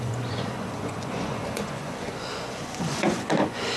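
Scissors snipping through the cloth of a seat heater pad, with hands handling the fabric: a few faint, sharp clicks, one clearer snip near two seconds in, and two short louder sounds near the end.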